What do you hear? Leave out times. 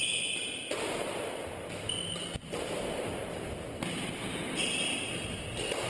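Squash rally: the rubber ball cracking off racquets and smacking the walls and floor in scattered sharp knocks.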